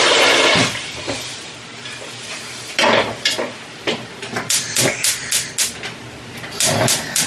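Tap water running, cut off about half a second in; then a metal cooking pot knocks down onto a gas hob's grate, followed by two runs of rapid clicks, about four a second, from the hob's spark igniter as the gas burner is lit.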